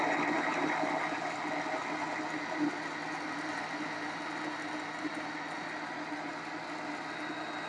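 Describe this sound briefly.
Electric blender running steadily, puréeing cooked pumpkin with water.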